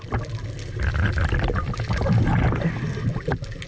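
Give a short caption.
Scuba diver breathing through a regulator underwater.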